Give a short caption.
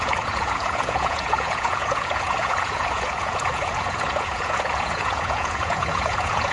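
Shallow, rocky creek trickling over shale stones: a steady, even babble of running water.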